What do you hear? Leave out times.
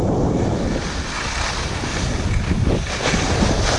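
Wind rumbling on the microphone of a skier moving downhill, mixed with the hiss and scrape of skis on groomed snow.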